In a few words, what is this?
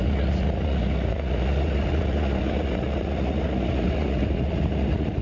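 aircraft engine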